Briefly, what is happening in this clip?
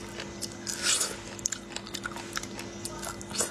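Close-up eating of small snails in their shells.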